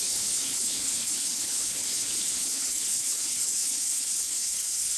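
A steady hiss, even in level and bright in the high range.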